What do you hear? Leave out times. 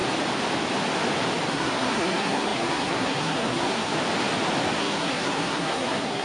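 A rocky forest stream in monsoon flood, cascading over rock ledges in a steady rush of whitewater.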